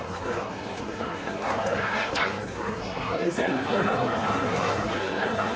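Indistinct chatter of several people talking over one another in a hall, with no single voice standing out.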